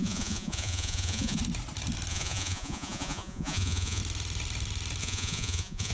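Airsoft guns firing on full auto: rapid, evenly spaced rattling shots in several long bursts, the longest about two seconds, with short breaks between them.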